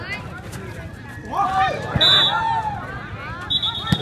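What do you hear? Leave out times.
A volleyball being struck during a rally: a few sharp slaps of hand on ball.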